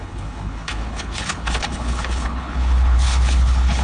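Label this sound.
handling noise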